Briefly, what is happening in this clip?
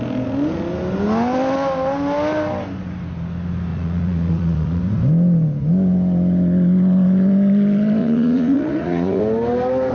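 Supercar engines revving and accelerating hard, the pitch climbing in several rising sweeps as the cars pull away through the gears. Between the runs an engine holds a steady idle.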